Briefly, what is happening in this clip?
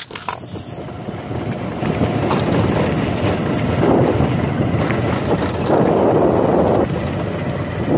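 Wind rushing over the microphone.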